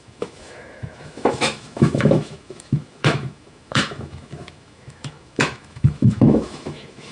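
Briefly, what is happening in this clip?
A smartphone in its case being handled and set down on a playmat by hand: scattered clicks, taps and knocks at uneven intervals.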